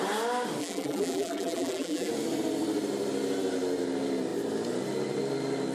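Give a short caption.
Sport motorcycle engine being revved hard in quick up-and-down sweeps during stunt riding.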